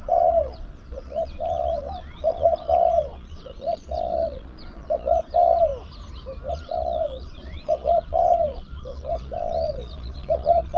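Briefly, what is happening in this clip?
Spotted dove cooing over and over in short phrases of a few deep coos each, with brief pauses between phrases. Small birds chirp faintly in the background.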